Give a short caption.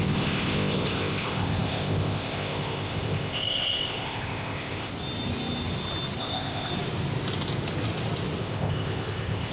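Steady street traffic noise, with a few brief high-pitched chirps now and then.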